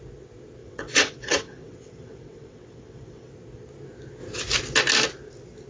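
Light metallic clicks from small watchmaker's tools being handled: three quick clicks about a second in, then a short cluster of clicks around five seconds in, over a faint steady hum.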